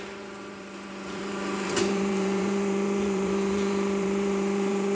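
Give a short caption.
Bending press machine running with a steady, loud motor hum. Short hissing surges come a few times.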